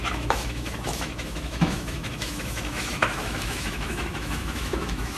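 A tired dog panting steadily, with a few faint clicks.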